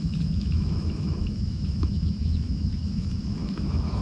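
Fishing reel being cranked to bring in a hooked bluegill: a low, uneven rumble with a few faint clicks.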